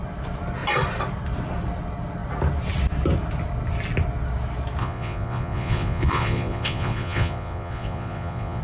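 Scattered knocks and clicks of small parts and tools being handled on a workbench. There are about half a dozen sharp taps, the loudest about half a second in and another a little after five and a half seconds in.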